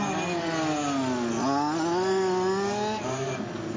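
Several RC race cars' small two-stroke engines running at high revs, rising and falling in pitch as they accelerate and back off; one drops low about one and a half seconds in, then revs sharply back up.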